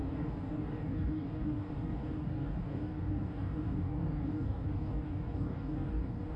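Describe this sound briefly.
Steady cabin noise inside an Airbus A220-300 by a window seat. A constant low rumble carries two steady humming tones and does not change.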